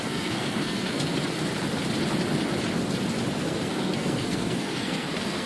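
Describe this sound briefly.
Heavy rain pouring down steadily in a thunderstorm downpour, with a few sharp drip taps now and then.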